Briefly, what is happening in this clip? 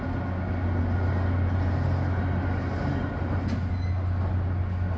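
Railroad bascule drawbridge's drive machinery running with a steady low hum as the truss leaf lowers to close.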